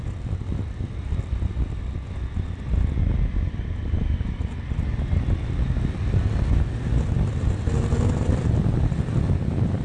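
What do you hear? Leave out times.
Triumph Tiger 955i's three-cylinder engine running on the move, mixed with heavy wind rumble on the mirror-mounted microphone.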